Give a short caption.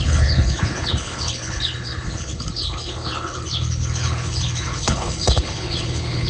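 Small birds chirping repeatedly over a low steady hum.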